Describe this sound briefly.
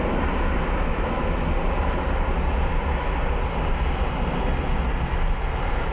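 Boeing 737 MAX 8 jet engines at takeoff thrust during the takeoff roll: a loud, steady jet roar over a deep rumble.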